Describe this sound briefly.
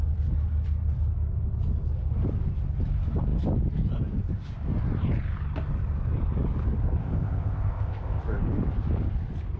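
A steady low rumble with scattered footsteps and faint voices.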